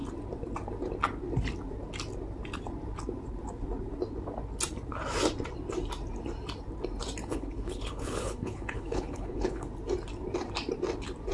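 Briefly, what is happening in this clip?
Close-miked chewing of chicken biryani, with wet mouth smacks and sharp clicks scattered throughout. A few of them are louder.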